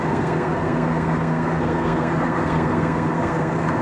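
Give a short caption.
Steady cabin noise of an Airbus A320-232 in flight, heard from a window seat beside the wing: an even rushing of air with a constant low hum and a couple of fixed higher tones from its IAE V2500 turbofan engines.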